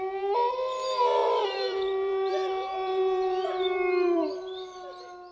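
Logo sting for the production company: several long held tones sounding together. They start abruptly, the lowest slides down in pitch about four and a half seconds in, and the sound fades out near the end.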